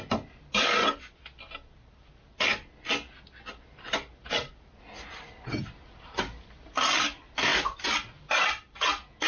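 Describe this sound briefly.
Steel bricklaying trowel scraping and knocking on refractory firebricks and mortar as bricks are laid: scattered scrapes and knocks.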